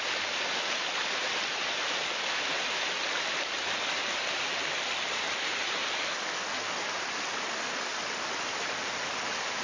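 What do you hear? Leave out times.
Shallow creek water running and splashing over rocks, a steady rushing.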